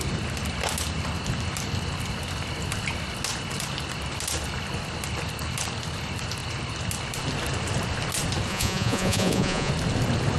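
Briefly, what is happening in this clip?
Food sizzling in a hot frying pan: a steady hiss with scattered crackles and pops.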